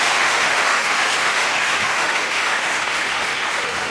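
Audience applauding, a dense, steady clapping that slowly dies down.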